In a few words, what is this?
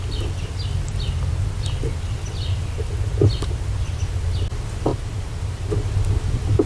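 bird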